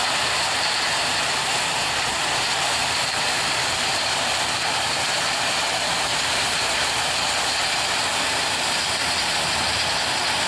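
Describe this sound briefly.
Heavy diesel mining machinery running steadily: a Caterpillar excavator working beside a trommel gold wash plant, heard as one constant, loud mechanical noise.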